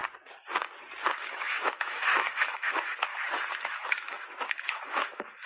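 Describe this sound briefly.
Mouth crunching and chewing big bites of refrozen blended shaved ice: a dense, continuous run of sharp crackling crunches.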